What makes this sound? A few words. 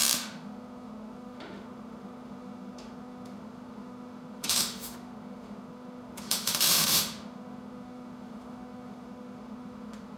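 welder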